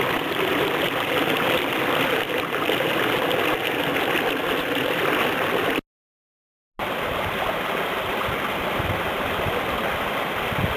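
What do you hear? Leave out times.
Mountain stream water rushing and splashing over rocks in small cascades, a steady, even sound.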